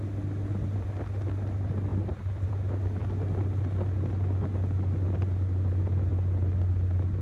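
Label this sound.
truck engine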